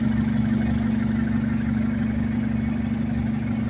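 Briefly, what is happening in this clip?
Street traffic noise with a steady, even engine hum from an idling vehicle close by.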